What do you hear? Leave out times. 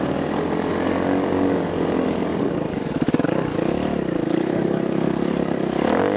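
Dirt bike engine running steadily at low revs, its note rising and falling several times as the throttle is opened and closed.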